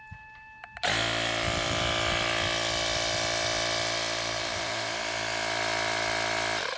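Fanttik X8 cordless tire inflator's small piston compressor starting suddenly about half a second in and running steadily while it pumps up a deflated basketball through an inflation needle, then cutting off near the end as it shuts itself off at its 8 PSI basketball preset.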